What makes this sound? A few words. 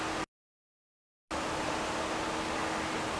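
background noise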